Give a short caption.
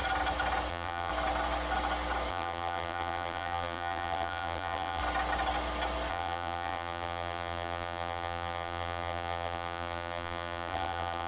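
A small machine chattering rapidly over a steady electrical hum.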